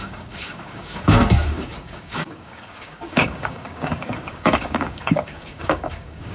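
A dull knock about half a second in, then a few sharp separate clinks as glass tea glasses are set down on a plastic tray.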